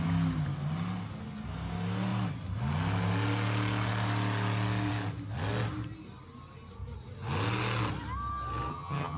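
Monster truck engine revving hard in repeated surges, the pitch climbing and falling back with each blip of the throttle. It drops away briefly past the middle, then revs up hard again near the end as the truck rears onto its back wheels.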